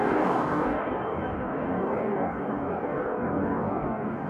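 Twin jet engines of a Boeing 767-300ER freighter departing after takeoff: a steady, broad engine roar that slowly fades as the aircraft flies away.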